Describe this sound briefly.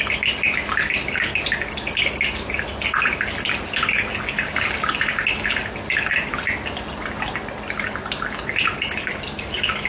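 Aquarium aeration bubbling: a continuous stream of small bubbles plopping and dripping at the water surface, with a faint steady hum beneath.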